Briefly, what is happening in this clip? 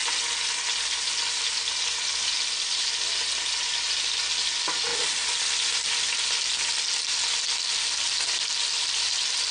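Diced onions sizzling in hot bacon grease in a stainless steel pot.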